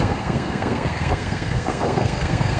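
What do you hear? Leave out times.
Riding noise from a motorcycle at speed: steady wind buffeting the microphone over the drone of the engine.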